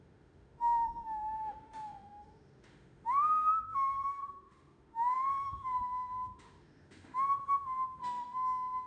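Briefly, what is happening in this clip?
Whistling.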